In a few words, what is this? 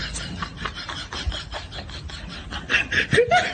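laughter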